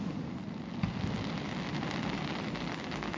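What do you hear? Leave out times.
Aerial firework shells bursting.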